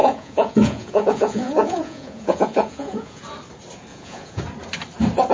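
Domestic chickens clucking in short, scattered calls, with a quieter stretch in the middle and a cluster of clucks near the end.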